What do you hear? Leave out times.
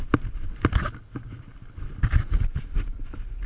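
Horse hooves thudding unevenly on a dry dirt trail, heard from the saddle, with knocks and rattles of the rider's gear and wind rumble on the camera microphone.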